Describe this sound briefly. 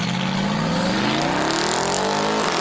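Mercedes-AMG G63's twin-turbo V8 through a catless Fi Exhaust, revved over and over in short throttle blips.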